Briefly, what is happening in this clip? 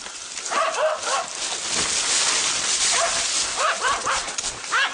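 Kai Ken and Shikoku hunting dogs barking repeatedly in short, sharp barks, baying at a wild boar.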